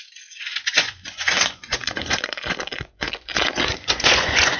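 Small plastic jewelry bags being handled and crinkled, in irregular bursts of rustling starting about a second in.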